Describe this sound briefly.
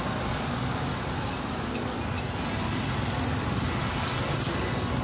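Steady low rumble of street traffic, motorbike and car engines.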